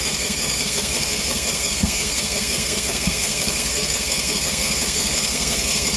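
Electric starter cranking the cold Briggs & Stratton 20 hp V-twin steadily, with a couple of sharp little pops about two and three seconds in, but the engine never catches: it is flooded with fuel. The cranking stops at the very end.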